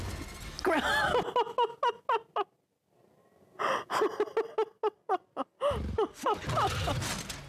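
A woman laughing in short, quick bursts, breaking off for about a second, then laughing again.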